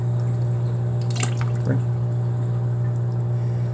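Liquid splashing into a bucket of water: one sharp splash about one and a half seconds in, then a softer one, over a steady low hum.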